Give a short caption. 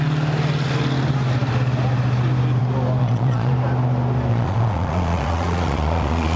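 A loud, steady low engine drone.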